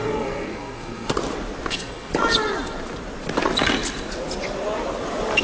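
Tennis ball knocks over the low murmur of a stadium crowd: several sharp bounces and racket hits spaced about half a second to a second apart, the loudest a racket strike near the end.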